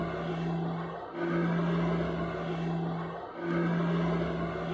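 Small twin-engine propeller plane's engines running with a steady low drone and a noisy rush over it. The drone dips and swells back about every two seconds.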